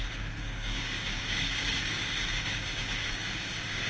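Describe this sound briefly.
Yamaha YZF-R6 inline-four motorcycle riding at speed, the engine running under steady wind noise.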